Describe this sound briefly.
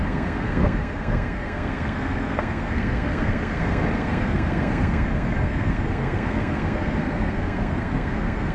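A car driving slowly over rough pavement: steady engine and tyre noise.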